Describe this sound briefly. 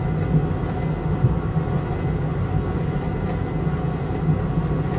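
Steady low mechanical hum, like a fan or motor running, with a faint constant high whine above it.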